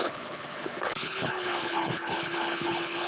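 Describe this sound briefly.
A run of woodworking tool sounds in separate bursts on wood, with motors running and cutting noise.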